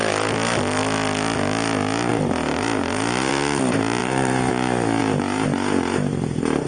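Dirt bike engine revving under load as the bike climbs a steep, slippery dirt trail, its pitch rising and falling with the throttle. It cuts off abruptly near the end.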